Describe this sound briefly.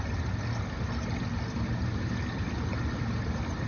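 Steady low rumble and faint hiss of river background around a kayak, with no distinct event standing out.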